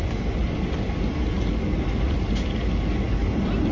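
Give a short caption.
Jet airliner's engines and cabin noise heard from inside the passenger cabin: a loud, steady low roar that builds slightly.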